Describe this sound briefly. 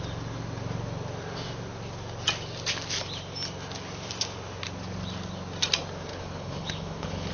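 Scattered sharp metallic clicks and clinks, several in close pairs, as dogs nose at a chain-link fence with a chain hanging nearby, over a steady low hum.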